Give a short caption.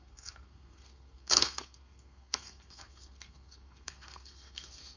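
Plastic bubble wrap being unwrapped and crumpled by hand.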